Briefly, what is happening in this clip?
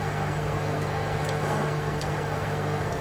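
Samsung microwave oven running: a steady low hum with a few light clicks of a metal fork against a plastic food tray.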